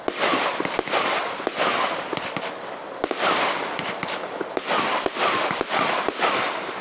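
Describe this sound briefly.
Brothers Pyrotechnics Hercules Limited Edition 1.3G firework cake firing shot after shot, with loud reports and bursts.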